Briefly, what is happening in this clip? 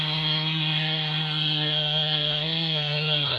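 Husqvarna 3120XP, a large 119 cc two-stroke chainsaw, running at full throttle as its long bar cuts into a thick tree trunk.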